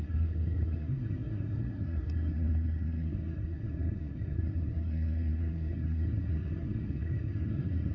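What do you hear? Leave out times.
Jet airliner engines heard from inside the passenger cabin during the takeoff climb.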